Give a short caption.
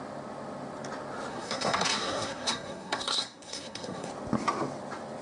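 Light clicks and clatter of a circuit board and metal tweezers being handled and turned round on a desk.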